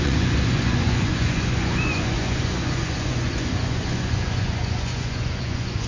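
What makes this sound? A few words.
outdoor ambience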